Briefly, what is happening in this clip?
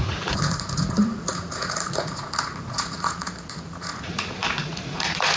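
Crinkling and rustling of snack packaging being opened and handled, with irregular small crackles and clicks.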